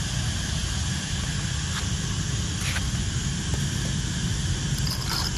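Wind buffeting the microphone: a steady, flickering low rumble, with a few faint clicks near the end.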